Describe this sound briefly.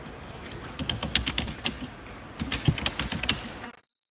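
Typing on a computer keyboard.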